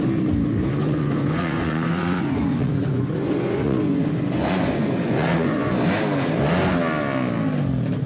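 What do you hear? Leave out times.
Honda Astrea Grand drag bike's single-cylinder four-stroke engine, fitted with a racing exhaust.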